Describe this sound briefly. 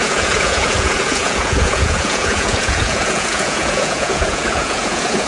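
Water running steadily down a metal flume and over the screened intake box of a micro hydro turbine.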